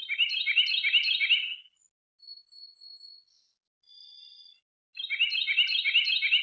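A songbird singing: two rapid, chattering phrases of about two seconds each, with a few thin, high, steady whistles between them.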